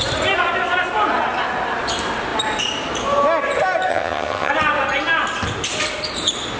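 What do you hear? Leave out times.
A basketball bouncing and being dribbled on an indoor court, with players shouting and calling to each other throughout, echoing in a large hall.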